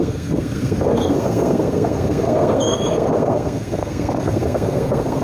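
Wind buffeting the microphone of a moving motorcycle, with steady riding noise underneath. Two brief high chirps cut through, about one and two and a half seconds in.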